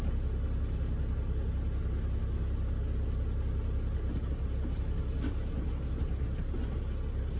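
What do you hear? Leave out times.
Diesel engine running steadily with a low rumble, heard from inside a log truck's cab.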